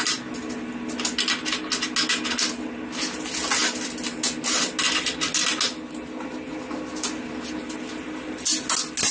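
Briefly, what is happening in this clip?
Scattered metallic clicks and clinks of a steel open-end wrench and loose bicycle crank and pedal parts being handled on a tile floor.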